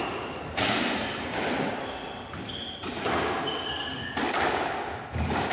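Squash rally: the ball cracking off rackets and the court walls, a sharp echoing hit every half second to a second, with sneakers squeaking on the hardwood floor between hits.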